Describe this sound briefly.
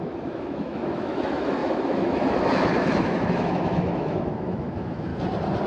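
Kumba, a steel roller coaster, running a train through the track overhead: a heavy rumbling roar of wheels on steel track.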